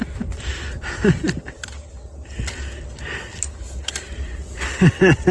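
Trekking pole tips and boots clicking and scuffing on granite steps as a hiker climbs, then laughter near the end.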